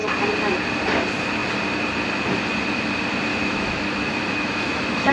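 Steady restaurant room noise: a continuous mechanical hum with a thin high whine. Near the end a short burst of voices and clatter.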